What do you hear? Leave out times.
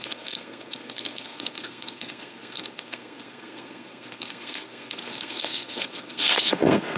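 Fingertips tapping out a message on a phone's touchscreen keyboard: quick, irregular light taps.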